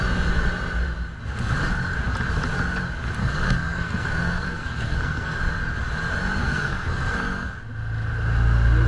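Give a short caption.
Side-by-side UTV's engine running as it drives along a dirt trail, with a steady high whine above the engine note.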